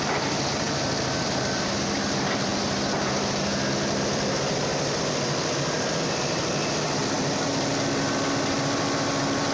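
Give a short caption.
Engine-driven chopper machine running steadily while being fed corn cobs for grinding.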